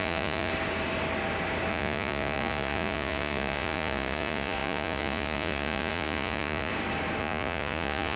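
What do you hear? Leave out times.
Steady jet whine of a parked McDonnell Douglas MD-90-30 airliner: a held high tone over an even rushing noise, unchanging in level.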